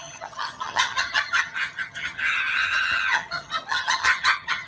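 A person laughing in a run of short quick bursts, with a drawn-out high-pitched shriek of laughter a little past halfway.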